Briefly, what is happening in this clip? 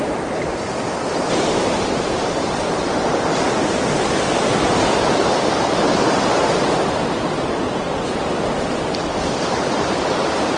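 Atlantic surf breaking on a sandy beach: a steady wash of waves that swells and eases gently.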